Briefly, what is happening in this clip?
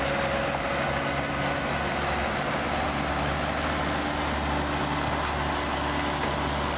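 Diesel engine of a small crawler bulldozer running under load as it pushes wet sludge, with a thin steady whine over the engine note.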